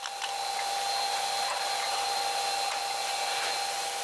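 A steady machine whir with a thin high whine, with a few light clicks and knocks as a rubber drain hose is worked loose from a commercial washer's drain valve.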